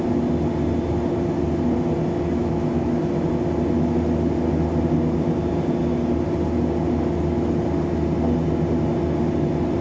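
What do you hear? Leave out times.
Twin Garrett TPE331 turboprop engines of a BAe Jetstream 32, heard from inside the cabin, running steadily. It is an even drone with a few constant pitched tones that do not change.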